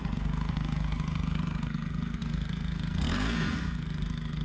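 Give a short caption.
Stihl HT 131 pole saw's 4-MIX engine test-run after reassembly of its drive shafts and gear head. It runs steadily and is revved about a dozen times, each rev rising in pitch and falling back.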